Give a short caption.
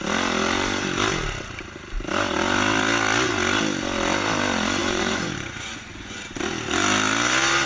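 Honda CRF four-stroke dirt bike engine revving up and down under load.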